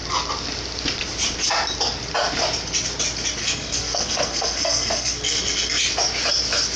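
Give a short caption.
A cat chattering.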